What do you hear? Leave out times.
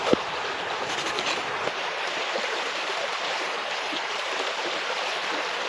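Shallow stream running over stones, a steady rushing babble.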